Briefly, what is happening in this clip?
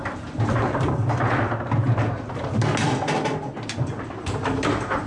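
Foosball table in play: irregular sharp knocks and clacks as the ball is struck by the figures and hits the table, with the rods rattling.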